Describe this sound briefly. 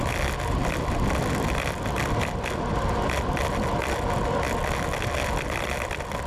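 Steady rush of wind over the bike-mounted camera's microphone, mixed with road-bike tyres rolling on asphalt at around 50–58 km/h.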